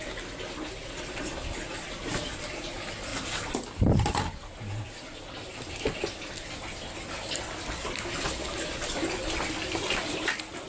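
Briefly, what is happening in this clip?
Water running and splashing from a pipe, steady throughout.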